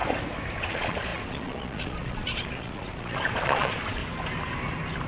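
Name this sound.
water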